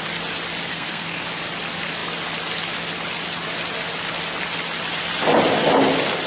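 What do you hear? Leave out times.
Steady rain-like hiss of water spraying onto a diving pool's surface.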